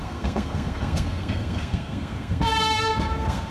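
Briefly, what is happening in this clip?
A moving train's wheels rumbling and clacking over rail joints, heard from inside the coach.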